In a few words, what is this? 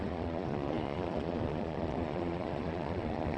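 river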